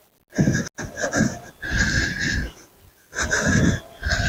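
A person breathing hard and audibly in and out, about five short breaths, from the effort of pedalling a heavy bike.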